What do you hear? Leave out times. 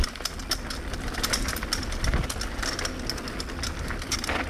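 Cannondale Claymore mountain bike descending a gravel and dirt downhill trail at speed. Wind rumbles on the camera microphone, tyres crunch over loose stones, and the bike clatters and rattles over bumps, its chain slapping for want of a chain guide.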